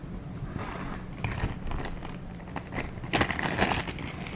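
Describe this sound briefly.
Clear plastic parts bag crinkling as it is handled.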